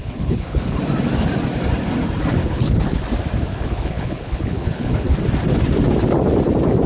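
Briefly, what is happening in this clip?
Waves washing onto a rocky shore, with wind gusting on the microphone; the noise rises and falls irregularly.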